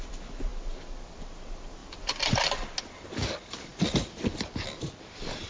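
Handling sounds from a shooter getting down prone on a mat behind a rifle: rustling with irregular knocks and clicks. The loudest are a quick cluster of knocks about two seconds in and a single sharp knock about three and a half seconds in.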